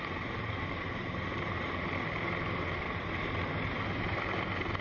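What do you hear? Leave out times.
Helicopter rotor wash and engine noise.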